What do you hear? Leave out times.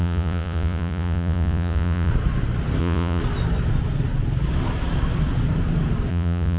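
Motorcycle taxi riding through city traffic: a steady, loud low rumble of engine, wind and road noise, with other traffic around it.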